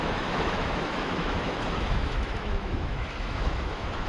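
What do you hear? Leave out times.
Sea swell washing and surging against the rocks below, with gusty wind buffeting the microphone.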